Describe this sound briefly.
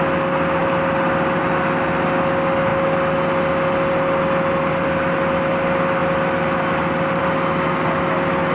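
Fire engine's aerial ladder running, its engine and hydraulic drive giving a steady drone with a constant whine as the ladder is moved.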